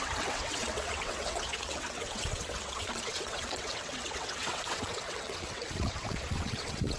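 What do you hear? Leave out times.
Shallow stream running and trickling over rocks, a steady wash.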